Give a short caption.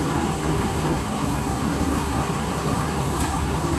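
Steady outdoor background noise, a low rumble with hiss.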